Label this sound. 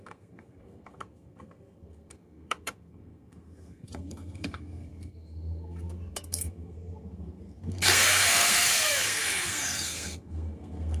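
electric drill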